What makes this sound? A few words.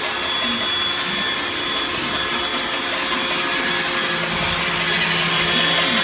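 robot vacuum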